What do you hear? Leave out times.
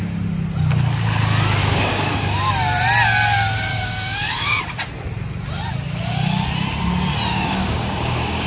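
FPV freestyle quadcopter on T-Motor Velox V3.0 1950 kV motors on 6S, its motors whining in repeated swoops that rise and fall in pitch as the throttle is worked in flight. A steady low rumble runs underneath.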